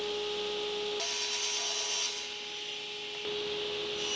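Woodworking power tools running in a cabinet shop: a steady motor whine over loud hiss. The whine drops out about a second in and comes back about three and a half seconds in.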